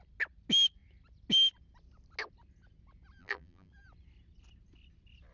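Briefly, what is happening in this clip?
Grey francolin calling.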